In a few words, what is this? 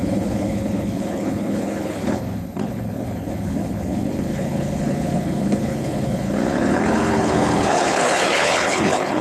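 motorcycle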